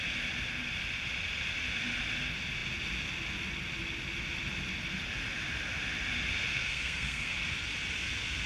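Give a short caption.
Steady wind buffeting the microphone in paragliding flight: a continuous low rumble with a higher airy hiss over it.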